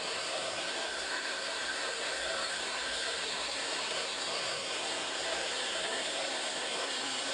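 Electric belt sander, mounted upside down, running steadily while a speckled alder stick is pressed against its moving belt and sanded to shape.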